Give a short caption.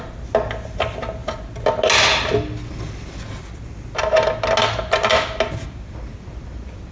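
Plastic clicking and scraping as a 3D-printed SD card guide is snapped into the SD card slot of a Mosaic Palette+ and an SD card is pushed in through it. The clicks come in three short clusters.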